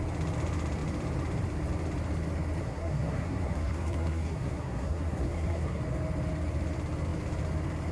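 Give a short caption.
Inside an Intercity Express Train passenger coach at speed: a steady low rumble of wheels on rail and running gear, with a faint steady hum over it.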